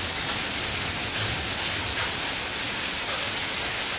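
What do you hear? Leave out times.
Heavy rain and hail falling on a tiled patio: a dense, steady hiss with occasional sharper ticks.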